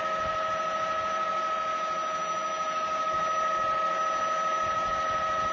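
Helicopter cabin noise in flight: a steady hum with a steady whine and an even hiss, unchanging throughout.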